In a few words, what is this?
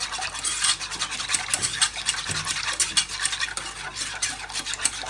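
whisk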